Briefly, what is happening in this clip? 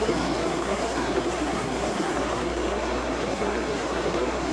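BART trains in the station: a loud, steady rumble and hum.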